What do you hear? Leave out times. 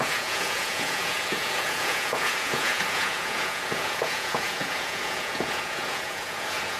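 Ground-beef filling with tomato paste sizzling in an enamel frying pan, stirred with a wooden spatula. The sizzle is steady, with scattered light clicks of the spatula against the pan.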